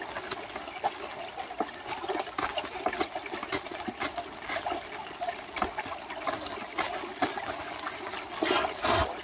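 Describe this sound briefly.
Shallow rocky stream trickling steadily.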